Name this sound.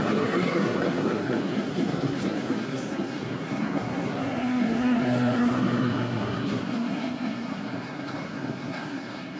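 train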